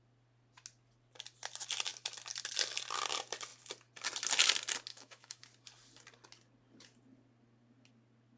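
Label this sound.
packaging wrapper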